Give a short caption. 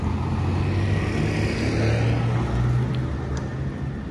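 A motor vehicle passing by.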